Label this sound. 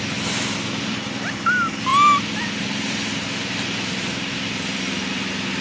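macaque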